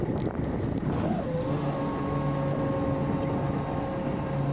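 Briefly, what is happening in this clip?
Fishing boat's engine running steadily under wind and sea-splash noise.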